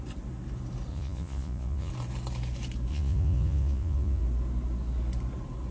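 Low, steady vehicle rumble heard from inside a parked car, swelling about three seconds in and easing off again, with a few faint crunches and clicks of biting into a sugar-coated corn dog.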